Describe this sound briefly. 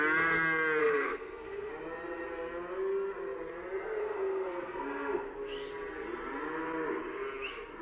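A herd of cattle in a stockyard mooing, several cows calling at once with long, overlapping moos that rise and fall in pitch.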